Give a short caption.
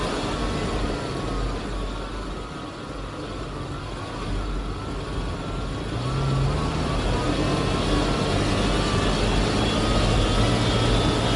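FPV drone motors and propellers whining, the pitch rising and falling with the throttle, over the lower hum of the SUV's engine on a dirt road.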